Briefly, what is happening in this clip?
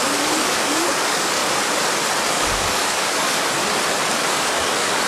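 Mountain stream rushing steadily, a constant even water noise with no let-up.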